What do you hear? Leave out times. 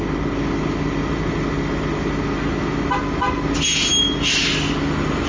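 Transit bus engine idling steadily at the bay.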